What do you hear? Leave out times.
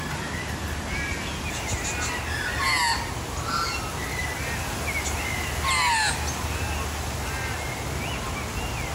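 Birds calling outdoors.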